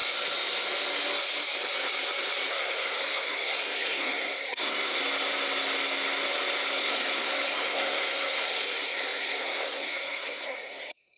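Elite Cuisine single-serve blender running, chopping raw red onion and dried rose petals with no water added. The loud, steady whir breaks for a moment about five seconds in, then runs on and cuts off about a second before the end.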